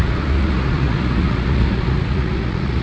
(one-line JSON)
{"title": "Beitou, Taipei - MRT train sounds", "date": "2014-04-17 21:21:00", "description": "Traffic Sound, In the bottom of the track, MRT train sounds\nPlease turn up the volume a little. Binaural recordings, Sony PCM D100+ Soundman OKM II", "latitude": "25.13", "longitude": "121.50", "altitude": "12", "timezone": "Asia/Taipei"}